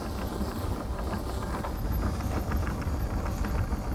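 Electric anchor windlass winching in the bow anchor chain, with a rapid, irregular clatter of links from about half a second in, over a steady low rumble. The bow is being tensioned against a stern kedge until both lines are taut.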